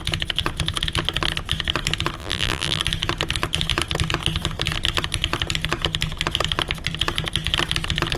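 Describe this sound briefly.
Fast, continuous typing on a custom mechanical keyboard: lubed Cherry retooled MX Black linear switches with 55 g springs on an O-ring gasket-mounted aluminium plate in an aluminium Kaze case, with CRP keycaps.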